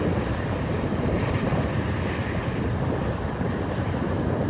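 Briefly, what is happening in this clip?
Steady rumble of road traffic crossing the bridge, mixed with wind buffeting the microphone.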